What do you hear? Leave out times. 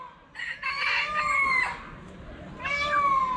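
Several roosters crowing one after another, their calls overlapping.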